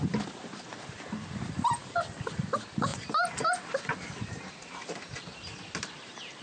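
American Akita puppies playing, giving a handful of short high whimpers and yips between about one and a half and three and a half seconds in, amid soft scuffling.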